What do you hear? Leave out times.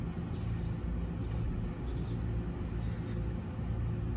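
Stationary JR 209 series electric commuter train idling at the platform, giving a steady low hum and rumble from its onboard equipment.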